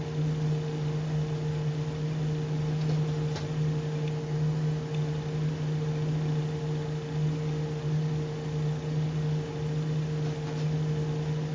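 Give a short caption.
Steady machine hum: two constant tones over a faint hiss, with a few faint ticks.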